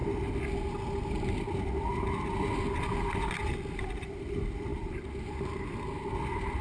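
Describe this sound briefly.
Wind rushing over a GoPro camera hanging beneath a kite, a steady low rumble.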